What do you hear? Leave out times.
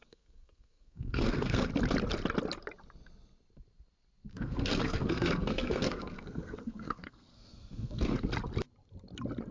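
A scuba diver's regulator exhausting breath underwater.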